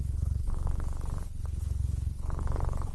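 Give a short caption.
A Siamese cat purring steadily and contentedly.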